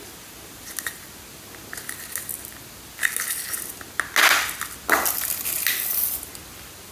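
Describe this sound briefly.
A small plastic item being pried and torn open by hand: a few light clicks.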